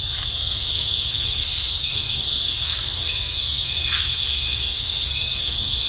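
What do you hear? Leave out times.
Steady, high-pitched chorus of forest insects running without a break.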